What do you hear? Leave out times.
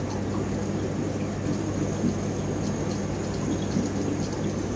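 Aquarium sponge filters bubbling, with water trickling, over a steady low hum.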